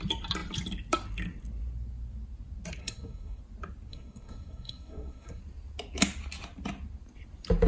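Water poured from a plastic bottle into a clear plastic cup, then trickled into a small plastic cup, with a few light clicks and knocks, the sharpest a little after five and a half seconds in.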